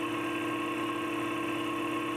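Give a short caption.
Campbell Hausfeld 60-gallon air compressor running steadily, its twin-piston pump and 3.2 hp 240-volt motor building tank pressure toward the 135 psi shutoff.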